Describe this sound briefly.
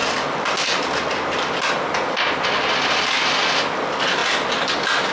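A pet rat scrambling over a wire cage top and picking at coins in a plastic dish.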